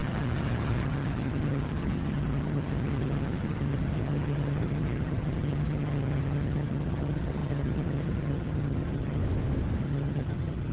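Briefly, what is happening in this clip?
Steady, loud wind buffeting on the microphone mixed with road noise from a vehicle moving at highway speed.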